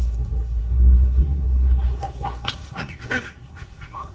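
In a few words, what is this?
geese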